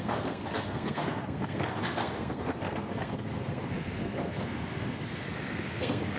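Loaded flatbed trailer rolling over a ferry's steel loading ramp, its wheels setting off a steady clatter of knocks and rattles from the ramp plates. The noise cuts off abruptly near the end.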